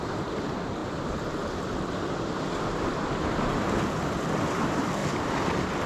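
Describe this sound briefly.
Ocean surf washing over and around shoreline rocks: a steady rush of water that swells and eases as each wave comes in.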